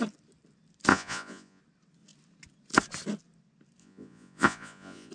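Broad-bladed kitchen knife chopping green chillies on a wooden cutting board: sharp knocks of the blade against the board, a short cluster every second or two.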